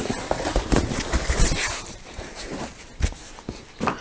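Handling noise: scattered light knocks and rustling as hard plastic graded comic book slabs are moved about in their shipping box, with a slightly firmer knock a little after three seconds in.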